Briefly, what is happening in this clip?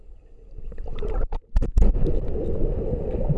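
Underwater sound heard through an action camera's waterproof housing: a steady hum with faint water noise.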